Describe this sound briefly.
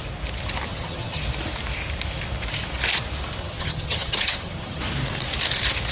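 Bible pages being turned and rustled, a string of irregular short papery crackles over a steady low hum.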